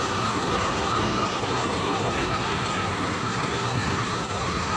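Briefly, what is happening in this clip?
Disk mill grinder with its dust blower running steadily under load: a loud, even mechanical roar with a steady hum.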